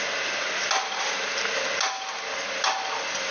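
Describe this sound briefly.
QTJ4-26A concrete block making machine running.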